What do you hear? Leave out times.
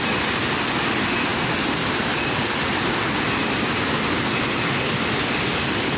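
Small waterfall cascading over rocks: a steady, even rush of falling water.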